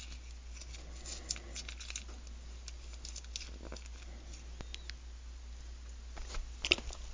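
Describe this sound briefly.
Close-miked ASMR eating sounds: scattered soft clicks and food handling.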